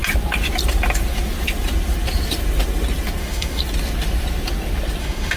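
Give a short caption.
Someone eating soupy rice in cheonggukjang stew from a thermal lunch jar: chewing, with scattered sharp clicks of a wooden spoon against the jar, over a steady low hum.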